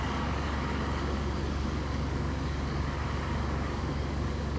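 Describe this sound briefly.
Car driving, its engine and tyres heard from inside the cabin as a steady low rumble with road hiss.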